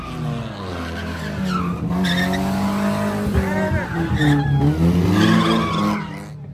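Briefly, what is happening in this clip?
Infiniti G35 sedan doing donuts: its engine revving up and down over and over while the spinning rear tyres skid on the pavement.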